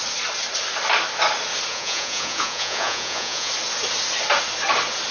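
Stir-fry food sizzling steadily in a hot pan, with a few scattered pops and crackles.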